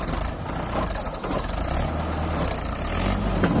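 Mahindra 575 DI tractor's four-cylinder diesel engine running hard under heavy load as it strains to pull a loaded trolley stuck in sand, getting louder near the end.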